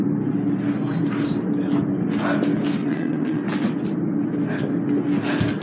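Dover traction elevator running in its hoistway, heard from the landing: a steady low hum with a held tone and scattered short knocks and rattles as a car approaches.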